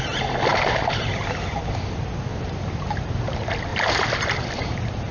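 Hooked largemouth bass splashing at the water's surface as it is reeled in toward the bank: a short splash about a second in and another about four seconds in.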